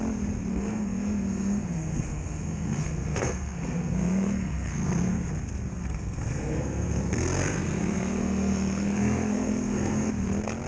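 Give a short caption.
Polaris Scrambler XP1000 quad's twin-cylinder engine revving up and down again and again under race load, with scattered short knocks.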